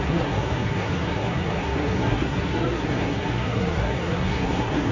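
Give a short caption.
Steady mechanical hum of a Suntec ST-T350 two-axis CNC metal lathe running.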